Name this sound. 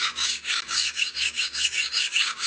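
hand file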